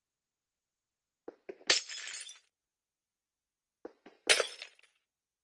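Breaking-glass sound, twice, about two and a half seconds apart: each time a few light clicks lead into a sharp crash with a short tinkling tail.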